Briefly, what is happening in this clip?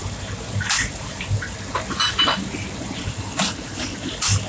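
Minced pork and eggplant sauce simmering in a stainless steel wok: faint bubbling with about seven sharp pops and spits at irregular intervals as bubbles burst.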